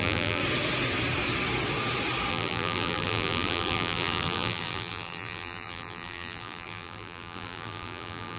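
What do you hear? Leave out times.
Holytek double-end tenoner running, its spindle motors and cutters making a steady machine noise while a wooden board is pushed through on the sliding table.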